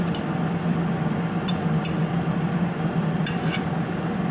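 A metal fork scraping and clinking against ceramic plates as broccoli is pushed from one plate onto another, in about four short strokes over a steady low hum.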